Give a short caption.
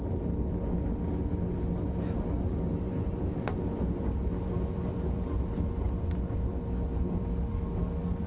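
Narrow-gauge passenger train running, heard from inside a carriage: a loud, steady rumble of wheels on track with a constant hum.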